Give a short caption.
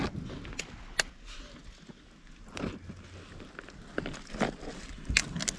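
Dry twigs and leaves give scattered small crunches and snaps as they are handled and laid in a pile.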